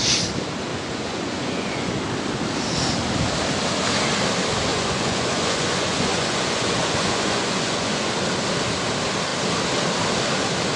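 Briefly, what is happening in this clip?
Swollen floodwater rushing over a concrete weir: a steady, dense rush of water.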